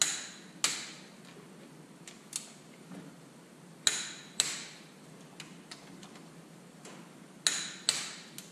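Click-type torque wrench breaking over on cylinder-head bolts of a Detroit Diesel 3-53T: three sharp double clicks a few seconds apart, each marking a bolt brought up to the set torque. Lighter ticks of the wrench and bolts come between.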